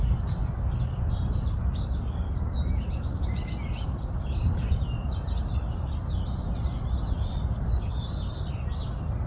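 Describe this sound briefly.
Wild songbirds chirping and singing in a garden.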